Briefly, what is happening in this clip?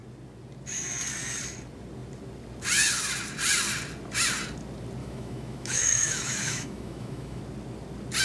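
Small electric servo motors of a LEGO Mindstorms EV3 GRIPP3R robot whirring in about seven separate bursts as it is driven by infrared remote. Each burst rises in pitch as the motor spins up and falls as it stops.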